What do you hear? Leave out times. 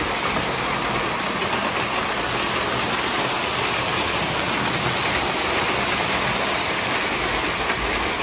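Vintage toy trains running on metal track: a steady whirring rattle of wheels on the rails and the locomotive motors.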